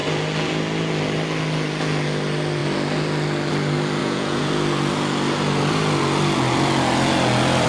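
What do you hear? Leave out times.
Turbocharged diesel engine of a John Deere hot farm pulling tractor run at full throttle under load.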